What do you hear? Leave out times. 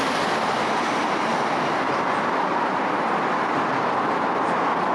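Steady road traffic noise, an even rush of passing vehicles with no single engine standing out.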